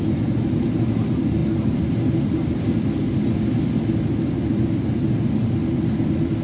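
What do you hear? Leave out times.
Steady low rumble of airliner cabin noise, the engines and airflow heard from inside the cabin, as the plane descends on approach.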